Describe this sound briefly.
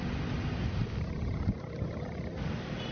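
Airbus A320 jet engines running at take-off power during the take-off roll, a loud, steady low rumble.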